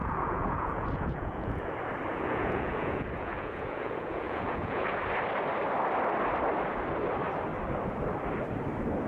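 A formation of five BAE Systems Hawk T1 jets flying past, the steady rushing noise of their Rolls-Royce Turbomeca Adour turbofan engines, a little louder around the middle.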